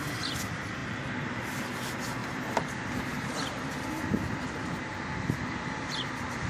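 Steady outdoor traffic noise, with a few short high chirps and a single sharp click a little before halfway.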